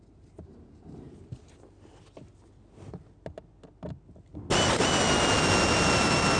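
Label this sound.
power ratchet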